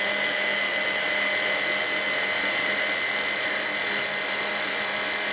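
Electric stick blender on a mini chopper bowl running steadily at one even pitch, its blades chopping basil leaves and garlic into pesto.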